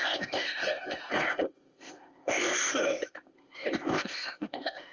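A man coughing hard into his elbow over a video call: a loud rough cough about two and a half seconds in and a shorter one near four seconds, after a stretch of garbled voices.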